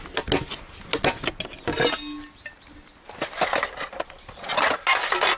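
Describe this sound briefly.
Camp gear being handled: irregular clicks, knocks and light clinks, including a plastic cooler lid being opened and aluminium mess tins and lids being picked up and set down.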